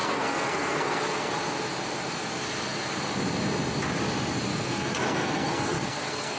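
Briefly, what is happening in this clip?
Stainless-steel slaughter-line machinery running with a steady mechanical din.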